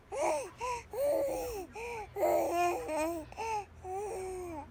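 A young infant cooing and babbling: a string of short, high-pitched vocal sounds, each rising and falling in pitch.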